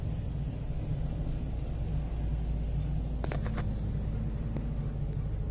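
Steady low rumble of a moving vehicle's engine and road noise, heard from inside the vehicle, with a couple of brief rattles about three and a half seconds in.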